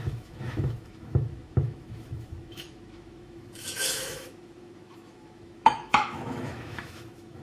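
Light kitchen handling sounds: a glass clip-top jar and a steel pot clink a few times, with a short rustle of dry grains being scooped about three and a half seconds in and two sharper clinks about five and a half seconds in.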